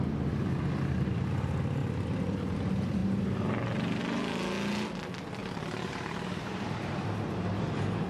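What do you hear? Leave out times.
Motorcycle engines running as bikes pass one after another along a street, the sound swelling several times as each goes by, with car traffic mixed in.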